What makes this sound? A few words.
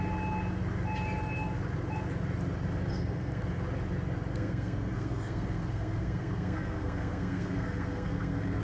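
forklift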